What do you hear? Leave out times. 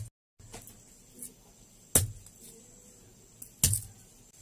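Garlic being broken apart and peeled by hand.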